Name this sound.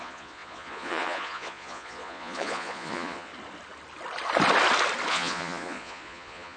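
lake waves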